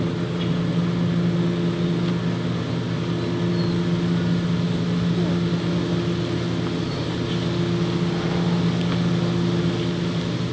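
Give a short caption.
Steady low mechanical hum holding a constant pitch, with a few faint, short high chirps over it.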